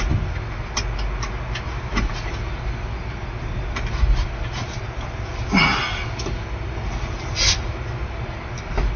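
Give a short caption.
Scattered knocks, clicks and light rattles of hands working on parts and wiring overhead, a few sharper knocks standing out, over a steady low rumble.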